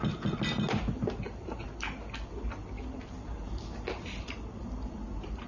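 A person chewing and eating at close range: a quick run of small wet clicks in the first second, then a few single clicks further on.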